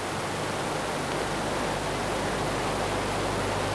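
Steady hiss with a low hum underneath and nothing else: the noise floor of an old analogue tape recording.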